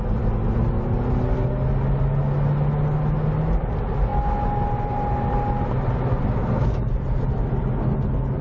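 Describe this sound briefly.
2009 Corvette ZR1's supercharged LS9 V8 driving the car on the road, heard from inside the cabin with tyre and road noise.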